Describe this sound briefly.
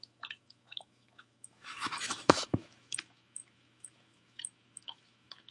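Dog licking peanut butter out of a glass bowl: faint, irregular wet smacks and tongue clicks.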